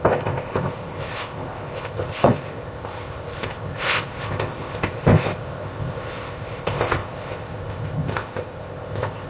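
Bedsheets rustling and a series of soft thumps on a bed, two of them sharper and louder about two and five seconds in, as a cat pounces and moves about on the sheets.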